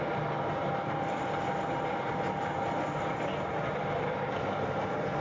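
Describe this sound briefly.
Electric household flour mill (chakki) running and grinding wheat into flour: a loud, steady grinding noise with a constant motor hum.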